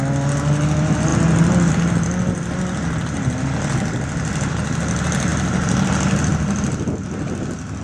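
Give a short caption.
Autocross race cars' engines running hard on the dirt circuit.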